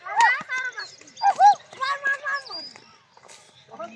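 Boys' voices shouting and calling out to each other during an outdoor game, with several loud, high calls in the first half and quieter calls near the end.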